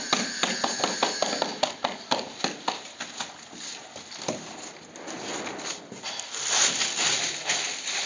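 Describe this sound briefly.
Hand float tapping glass mosaic tile sheets to bed them into the adhesive.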